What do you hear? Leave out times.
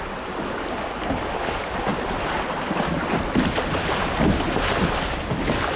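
Kayak moving through a shallow creek riffle.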